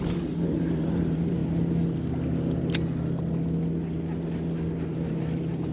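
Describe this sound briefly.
A bass boat's motor running with a steady hum, water and wind noise over it, and a few light clicks.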